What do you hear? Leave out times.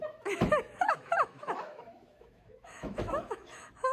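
People laughing, the laughter high-pitched and swooping up and down in pitch.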